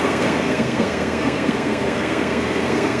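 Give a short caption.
Diesel train running at steady speed, heard from inside the passenger car: a continuous rumble of wheels on the rails with a low hum.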